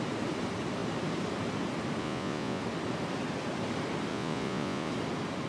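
River rapids rushing over rock ledges, a steady, even wash of whitewater.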